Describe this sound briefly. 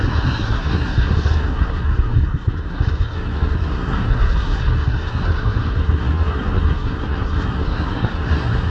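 Steady wind buffeting the microphone of a camera moving downhill, a continuous rumbling rush, with the hiss of sliding over packed, groomed snow.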